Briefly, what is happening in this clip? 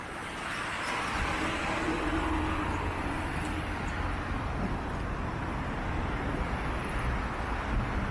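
Road traffic on a wide multi-lane road, vehicles passing in a steady stream.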